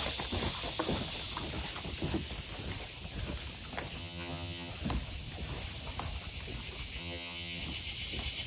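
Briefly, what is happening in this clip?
Steady high-pitched insect chorus, with faint footsteps on wooden boardwalk planks that fade as the walkers move away.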